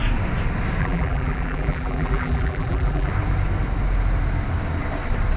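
Coach bus engine and road noise heard inside the passenger cabin while the bus is moving: a steady low rumble.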